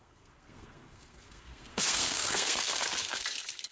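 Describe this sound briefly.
Car cabin road noise.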